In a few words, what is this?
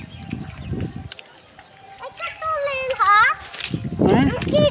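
vocal calls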